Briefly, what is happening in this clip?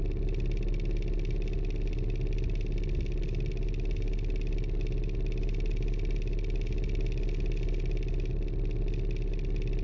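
Small wooden fishing boat's inboard engine running steadily at a constant speed.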